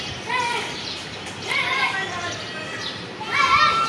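Distant children's voices calling out three times, short and high-pitched, the last one the loudest, over faint steady outdoor background noise.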